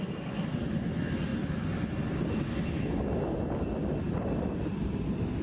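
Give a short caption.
Jet airliner taking off.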